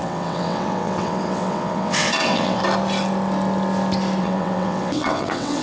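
Cooked instant noodles and broth are served from a pot into a ceramic bowl. A plastic pasta server and a ladle knock against the bowl and the pot a few times, sharpest about two seconds in, with a few more knocks near the end.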